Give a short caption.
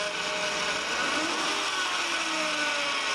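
2004 Honda Pilot's power steering pump whining and groaning just after the engine is started, a whine of several tones that waver up and down in pitch. The owner puts the noise down to air drawn in past old, dried-out O-rings on the pressure and return lines, and to a clogged reservoir screen starving the pump of fluid.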